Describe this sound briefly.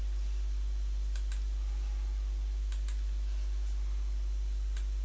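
A handful of faint computer mouse clicks, some in quick press-and-release pairs, over a steady low hum.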